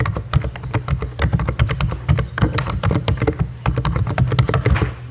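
Typing on a computer keyboard: a quick, faint run of key clicks lasting about five seconds as a web search is entered.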